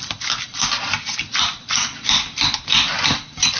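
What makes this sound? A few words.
mixing bowl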